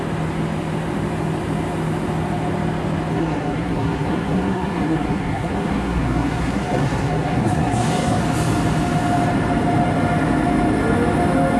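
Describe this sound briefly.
DB class 245 diesel-electric locomotive running as it shunts slowly towards the camera, its engine sound steady and growing louder as it comes closer.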